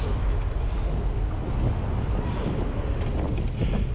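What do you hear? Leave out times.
Wind buffeting the microphone while riding a bicycle, a steady low rumble mixed with road noise.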